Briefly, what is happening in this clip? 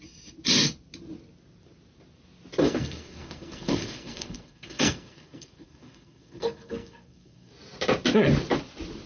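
Airbrush blowing air and cleaner into an airbrush cleaning pot while being flushed out.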